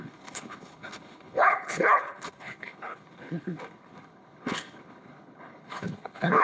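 Dog barking in play: two sharp barks in quick succession about one and a half seconds in, a couple of softer barks around four seconds, and one loud bark near the end.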